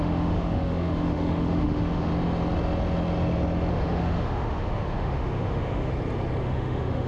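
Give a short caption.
Motorbike engine running on the move, steady over a rush of road and wind noise.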